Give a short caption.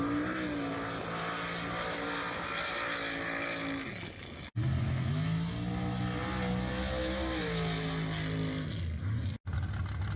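Sand drag trucks on paddle tires launching at full throttle.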